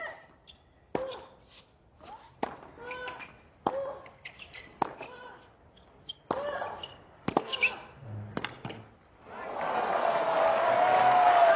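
Tennis rally: sharp racket strikes on the ball roughly every second, most followed by a short grunt from the hitting player. From about nine and a half seconds in, the crowd applauds and cheers, louder than the rally, until the sound cuts off abruptly near the end.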